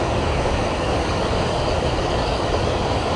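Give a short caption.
Steady wind rushing and buffeting on the microphone, a low fluctuating rumble under an even hiss.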